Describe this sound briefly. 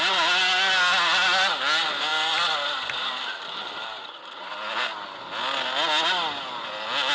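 KTM enduro motorcycle's engine heard close up from a camera mounted on the bike, revving up and easing off again and again as the rider works the throttle and gears along a dirt trail, with frequent short knocks.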